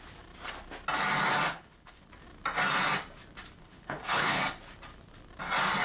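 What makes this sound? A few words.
tile scraping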